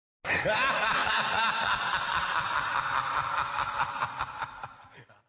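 A person laughing: a long run of quick, even "ha" pulses, about five a second, that slowly fades out.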